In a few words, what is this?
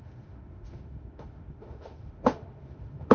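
knocking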